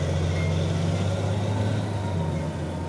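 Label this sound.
crane engine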